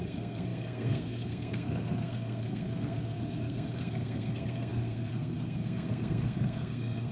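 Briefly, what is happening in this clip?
Dinghy outboard motor idling: a steady low hum.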